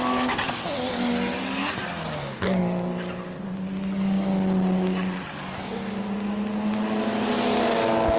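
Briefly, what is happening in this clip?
A stream of Nissan Skylines driving past at speed on a race-track straight, one after another. Each engine swells as the car nears and drops in pitch as it goes by.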